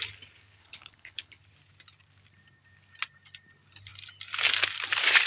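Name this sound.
dry leaves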